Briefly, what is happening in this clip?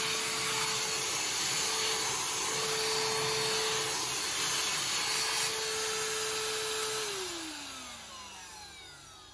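Khind cordless handheld vacuum cleaner switched on.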